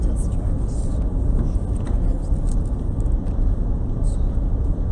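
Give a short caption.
Steady low rumble of room noise in a large hall, with an indistinct murmur of voices and a few faint clicks.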